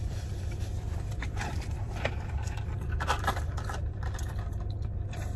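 A person chewing food, with scattered small crunches and clicks, over a steady low hum.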